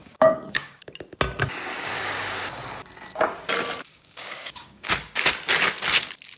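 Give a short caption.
Close-up kitchen sounds in quick succession.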